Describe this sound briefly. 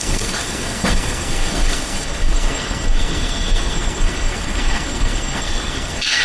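Handling and walking noise as a container of compost is carried across the room: a few light clicks, soft footstep-like thumps.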